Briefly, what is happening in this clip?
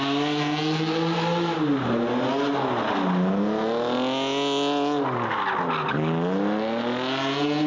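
Car engine revving hard over and over.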